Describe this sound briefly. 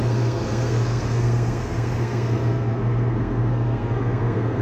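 Steady low hum of running ship engine-room machinery, heard from inside the main engine's scavenge air space.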